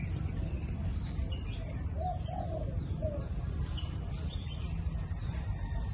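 A dove cooing, a few low calls between one and a half and three seconds in, with small birds chirping higher up, over a steady low rumble.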